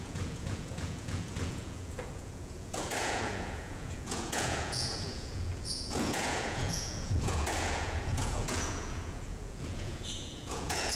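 Squash rally: the rubber ball hit hard by rackets and thudding off the court walls, a sharp crack about every second and a half from about two and a half seconds in, with short high squeaks of court shoes on the wooden floor between the shots.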